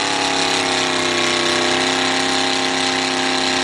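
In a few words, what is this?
truck engine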